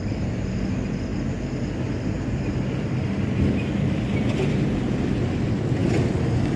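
Steady low rumbling outdoor noise picked up by a phone's microphone, with a faint high-pitched steady tone above it.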